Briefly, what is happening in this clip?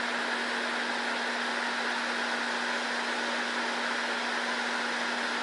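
Steady fan noise: an even hiss with a constant low hum underneath.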